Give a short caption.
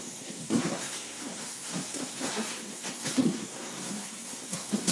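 A puppy's paws and claws scrabbling and pouncing on a tile floor: a string of irregular light knocks and scrapes, over a steady hiss.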